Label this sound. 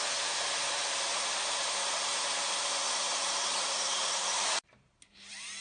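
electric drill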